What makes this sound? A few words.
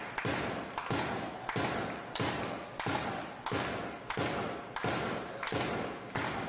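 crowd clapping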